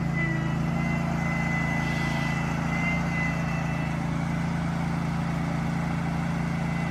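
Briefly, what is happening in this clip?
Toro ProCore walk-behind aerator running steadily.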